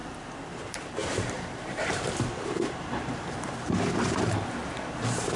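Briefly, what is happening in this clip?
Handling noise from a small cardboard accessory box being opened and its plastic-bagged cables moved about: scattered soft rustles and taps of cardboard and plastic.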